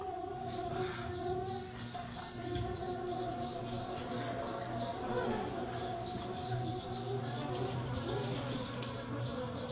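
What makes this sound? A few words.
cricket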